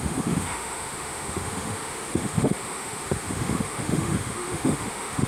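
Gusty wind buffeting the microphone: irregular low rumbling blasts over a steady rush of wind, the strongest about two and a half seconds in.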